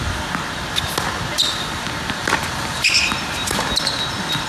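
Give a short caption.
Tennis rally.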